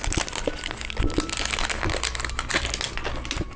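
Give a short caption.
Close-up of a plastic surprise-egg capsule being twisted and pried open by hand.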